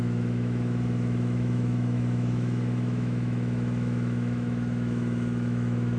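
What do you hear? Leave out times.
Farm tractor engine at full throttle, dragging a weight-transfer sled in a pull: a loud, steady drone held at one pitch.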